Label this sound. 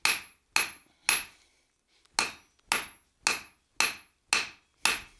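hammer on anvil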